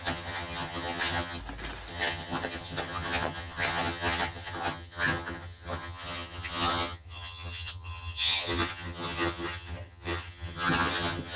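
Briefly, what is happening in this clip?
A person crunching and chewing wavy potato chips with the mouth close to the microphone, in irregular crisp bites.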